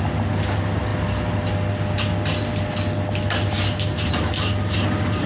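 Fish market background: a steady low hum with a faint steady tone above it, and scattered light clicks and knocks.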